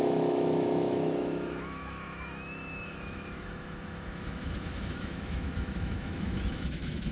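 Jet boat engine running hard at a steady high pitch. About one and a half seconds in, this gives way to the onboard sound: wind and water rushing over the microphone, with the engine underneath.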